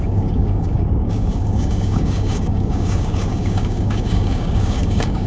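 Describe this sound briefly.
Steady low hum inside a car's cabin, with small scattered clicks and rustles of eating and handling fried chicken from a styrofoam takeout container.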